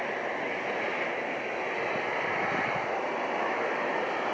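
Distant engine noise of a Boeing KC-767 tanker's twin jet engines as it climbs away, a steady rush that grows slightly louder toward the end.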